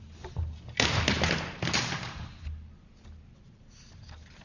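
A brief burst of rustling with quick taps and knocks, starting about a second in and lasting about a second and a half, over faint room noise.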